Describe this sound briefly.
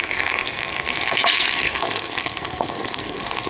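Meat and rye bread frying in a black pan set on a burning Swedish firetorch log: a steady sizzle with many sharp crackles and pops.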